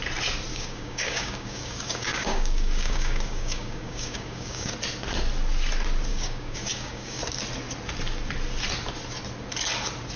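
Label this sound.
card sleeves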